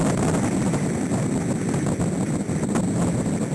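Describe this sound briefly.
Wind buffeting the microphone of a camera on a sailing dinghy under way: a loud, steady low rumble.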